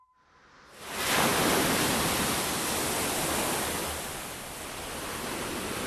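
Surf breaking and washing up on a sandy beach: a steady rushing wash of waves that fades in about a second in.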